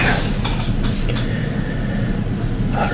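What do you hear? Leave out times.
A person's voice speaking very softly, close to a whisper, over a low steady room hum.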